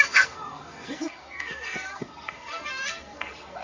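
Children's voices and chatter in the background, with two short, loud shrieks near the start.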